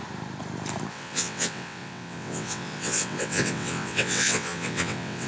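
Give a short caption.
Fingers typing on a computer keyboard, a faint run of irregular key clicks, over the low, soft rumble of a cat purring close by.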